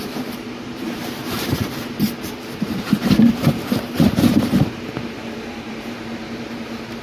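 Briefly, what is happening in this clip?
Cardboard gift box being handled and its lid lifted off.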